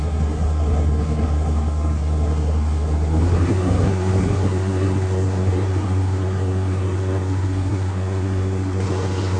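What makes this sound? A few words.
airboat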